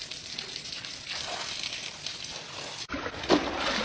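Water spraying from a hose onto tiled pool steps, a steady hiss and splash. After a cut about three seconds in, a louder spray from a pressure-washer gun hits the tiles.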